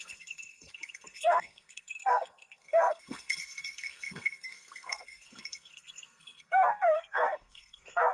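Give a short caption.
Hunting scent hounds barking in short, sharp cries.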